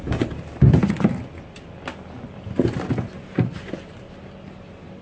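A few short, soft knocks and thumps from a cardboard shoebox as a cat moves about inside it and pushes up the lid. The loudest knock comes about a second in, and the sounds die away after about four seconds.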